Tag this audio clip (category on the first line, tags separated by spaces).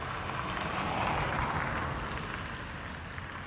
Sound effects > Vehicles
automobile car outside vehicle